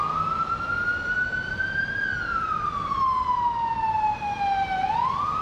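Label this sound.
siren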